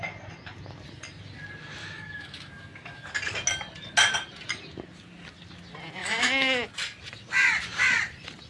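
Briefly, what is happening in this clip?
Goat bleating.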